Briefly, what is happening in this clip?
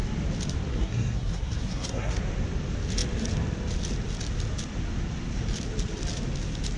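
Irregular clusters of sharp clicks from a MoYu AoShi WR M 6x6 speedcube as its layers are turned, over a steady low background rumble.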